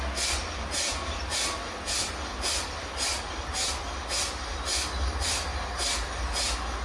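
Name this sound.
breathing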